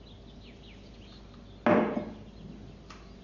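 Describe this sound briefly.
Hard kitchenware knocking.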